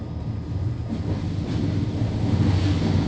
Roma Termini, Roma RM, Italien - Regionale Veloce - Roma Termini (15:00)
train sounds. starting and stopping. people chatting. mobile phones ringing. the start of a journey.